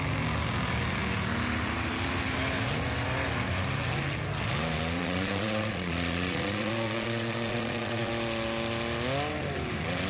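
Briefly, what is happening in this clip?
Many compact cars' engines running together in a demolition derby, a steady loud rumble.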